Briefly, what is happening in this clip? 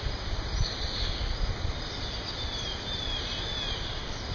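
A bird calling in a run of short chirps that each slide downward, over a faint low rumble.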